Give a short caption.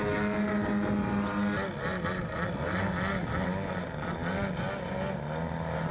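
Engines of propeller-driven aerobatic model aircraft, the note rising and falling over and over as the throttle is worked.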